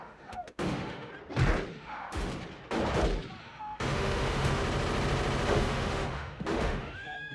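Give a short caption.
Movie gunfight: repeated gunshots and two long bursts of automatic fire.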